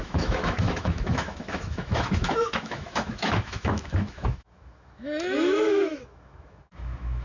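Rapid, irregular knocking and scuffling for about five seconds, stopping abruptly. After a short gap comes one wavering wail that rises and falls for about a second.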